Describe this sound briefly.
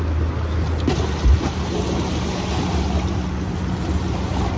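Wind and sea surf against a breakwater.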